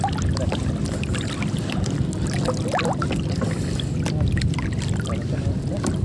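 Seawater sloshing and swishing around a person wading waist-deep through shallows, with scattered small splashes and clicks.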